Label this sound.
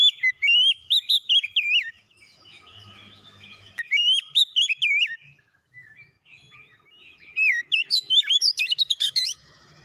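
magpie-robin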